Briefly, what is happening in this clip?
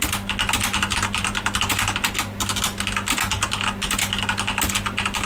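Typing on a computer keyboard.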